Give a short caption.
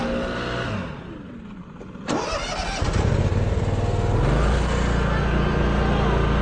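Riding mower's engine.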